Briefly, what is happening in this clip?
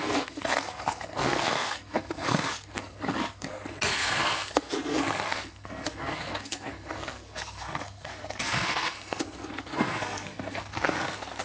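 Soft, snowy ice being bitten and chewed close to the microphone, a dense run of crunching.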